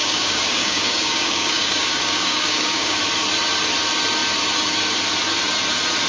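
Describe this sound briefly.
Electric blender running steadily as it blends dragon fruit and milk into a smoothie.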